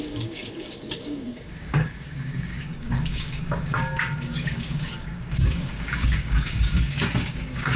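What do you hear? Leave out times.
Water running from a kitchen tap into a stainless steel sink as a wok is rinsed under it, with occasional knocks of the pan against the sink.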